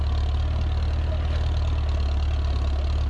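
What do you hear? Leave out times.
Ford 6610 tractor's diesel engine running steadily.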